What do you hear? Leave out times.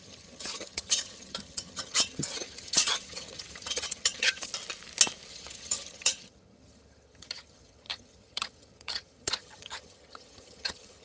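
Food sizzling and frying in a pan while being stirred, with a utensil clicking against the pan. The sizzle comes in two louder spells with a quieter stretch between them, and a few sharp clicks stand out.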